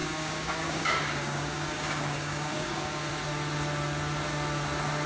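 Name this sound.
motor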